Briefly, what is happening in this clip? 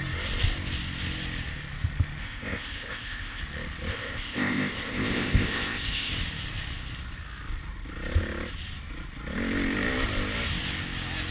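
Motocross bike engine heard from onboard, its revs rising and falling several times as the rider opens and closes the throttle around the track. Wind rush on the microphone and occasional knocks from bumps come through with it.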